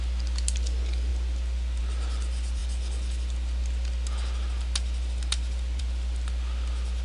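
Stylus scratching and tapping on a drawing tablet in short strokes, with scattered light clicks, over a steady low electrical hum.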